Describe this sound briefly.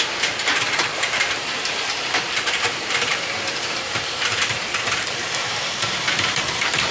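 Model freight train rolling on sectional track: a dense patter of wheel clicks over the rail joints.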